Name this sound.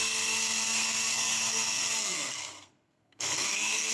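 spice grinder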